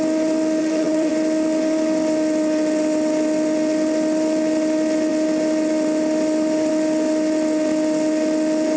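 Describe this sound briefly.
A Cessna 172N's four-cylinder Lycoming engine and propeller droning steadily in cruise flight, with a two-note hum and a hiss of rushing air over the externally mounted camera.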